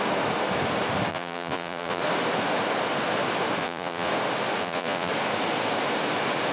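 Sea surf with waves breaking in a steady rush, with a few brief low gusts of wind buffeting the microphone.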